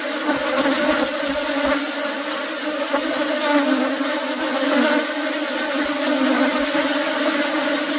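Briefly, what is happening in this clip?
Many honeybees buzzing close by.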